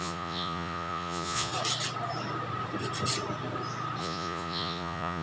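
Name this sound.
nail tool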